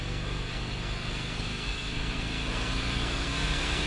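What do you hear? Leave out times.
Husqvarna Nuda 900R's parallel-twin engine pulling under throttle on a ride. Its pitch climbs and drops back several times as the rider accelerates and shifts gears.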